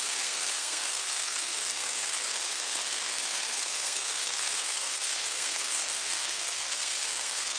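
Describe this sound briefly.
Steady rushing hiss of the airstream over a camera mounted outside on the cowling of a TL-Sting ultralight in cruise flight, even and unchanging, with no distinct engine tone.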